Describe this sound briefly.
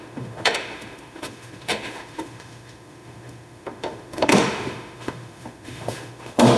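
Fiberglass race bodywork panel being handled and pushed into place on a motorcycle, its tabs going into rubber grommets: irregular knocks, taps and rubbing, with a few sharper knocks standing out.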